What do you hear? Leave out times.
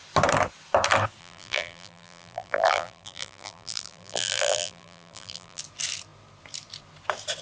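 Food-preparation handling sounds in several short takes: a pouring hiss over bamboo tubes in a plastic tub, a longer rasping hiss of chopsticks stirring dry glutinous rice and red beans in a wooden bowl, and scattered clicks and taps of the bamboo tubes and utensils being handled.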